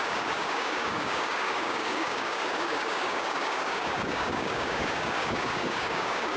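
Water rushing and churning in a water slide's start pool, a loud, steady rush.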